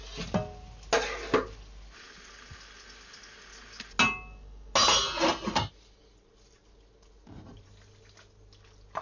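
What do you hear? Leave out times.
Sliced onions sizzling in oil in a frying pan while a spatula stirs and scrapes them, with frequent knocks against the pan.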